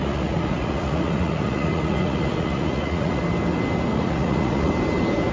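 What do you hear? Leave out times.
TEMU2000 Puyuma Express tilting electric multiple unit pulling out of the station.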